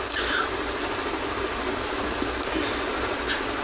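An insect chirping faintly and steadily in a quiet room, a high-pitched sound that pulses rapidly, with a couple of soft ticks.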